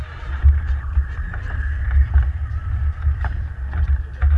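Gusty low rumble of wind buffeting a fishing-rod-mounted camera's microphone at sea, over the steady noise of the charter boat. Brief indistinct voices come in near the start.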